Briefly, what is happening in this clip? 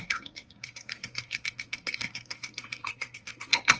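Kitchen prep sounds at a glass bowl.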